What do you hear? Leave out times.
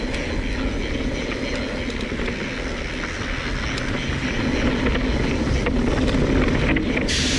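Mountain bike rolling down a dirt and gravel trail: wind buffeting the camera microphone and tyre noise on the dirt, with the bike rattling over the bumps.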